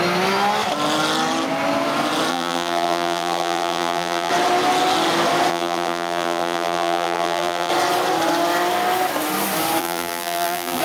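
A pack of Porsche 911 racing cars, several flat-six engines running hard together and slowly climbing in pitch as they accelerate. Near the end a hiss comes in as one car runs wide through the gravel trap.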